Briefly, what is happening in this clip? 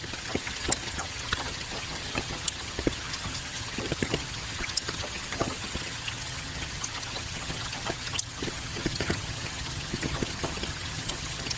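Steady rain, with single drops ticking irregularly on a surface.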